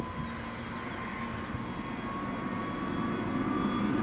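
Twin-engine jet airliner's engines running on the runway: a steady whine that climbs slightly in pitch over a low rumble, growing louder.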